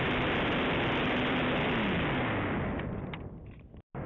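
Loud, distorted rush of wind over a camera on a radio-controlled model plane in flight, with a faint steady motor hum beneath. A little after two seconds in, the hum falls in pitch and the noise dies away, then cuts off just at the end.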